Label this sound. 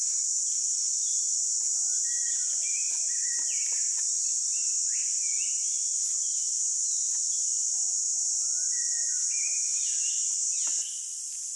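insects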